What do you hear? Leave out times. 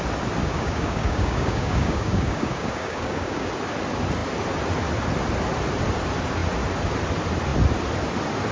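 Steady rushing and hissing of churned water in a cruise ship's wake, heard from the stern deck.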